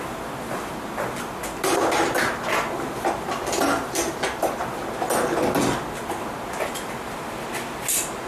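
Metal tools and brake parts being handled, clinking and clattering in a scattered series of sharp knocks and rattles, busiest from about one and a half to five and a half seconds in, with one last clink near the end.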